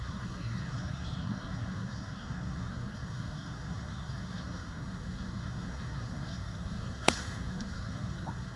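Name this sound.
golf club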